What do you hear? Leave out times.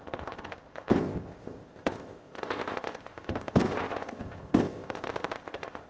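Fireworks display.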